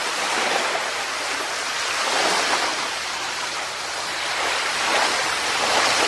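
Ocean surf breaking on a beach: a steady rush of noise that swells with each incoming wave every couple of seconds, fading in gradually.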